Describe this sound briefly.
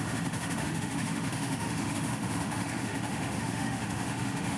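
Modified pickup truck's V8, fitted with an aftermarket 232/234 camshaft and tune, running steadily at idle with no revving.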